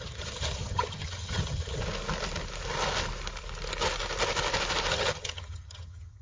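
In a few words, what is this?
saw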